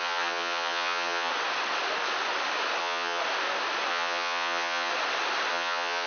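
Heavy rain pouring down: a loud, steady, even hiss with no letup.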